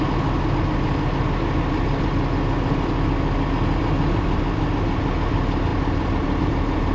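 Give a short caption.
Diesel dump truck running steadily while its hydraulic hoist slowly tips the loaded flatbed up to slide off a load of roof trusses.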